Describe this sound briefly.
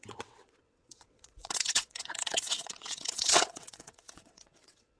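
Cellophane wrap being torn and crinkled off a small cardboard trading-card box, with the box's cardboard flaps opened and cards handled, in irregular bursts.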